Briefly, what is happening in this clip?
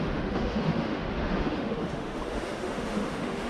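Small waves washing and splashing against a rocky shoreline, a steady surf noise.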